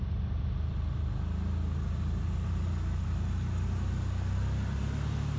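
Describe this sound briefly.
CFMoto ZForce 950 side-by-side's V-twin engine running steadily under way on a rough trail, a constant low drone.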